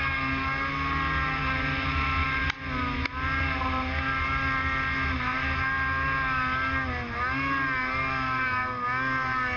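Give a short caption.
Ski-Doo snowmobile engine running hard as the sled climbs a snow slope.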